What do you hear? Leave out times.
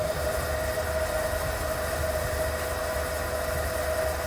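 Steam blower of a Sweet William miniature steam locomotive hissing steadily up the chimney with a constant tone, drawing the fire after the boiler has raised steam.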